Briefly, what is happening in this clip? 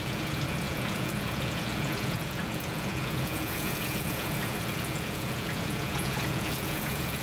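Pieces of grouper deep-frying in hot oil: a steady bubbling sizzle.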